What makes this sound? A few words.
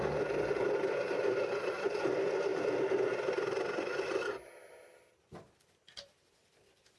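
power tool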